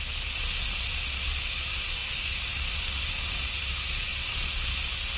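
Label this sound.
motorcycle engine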